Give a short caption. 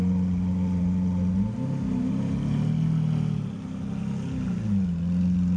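Lamborghini Aventador's V12 running through an LNB exhaust.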